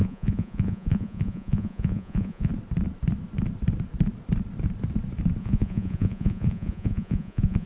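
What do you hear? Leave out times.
Fingertips rapidly scratching and rubbing over a gummy-bear microphone cover, picked up right at the mic as a dense, muffled stream of low thumps and taps.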